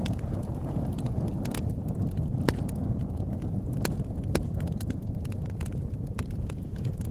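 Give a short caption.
Steady low rumbling noise with sharp crackles and pops scattered irregularly through it.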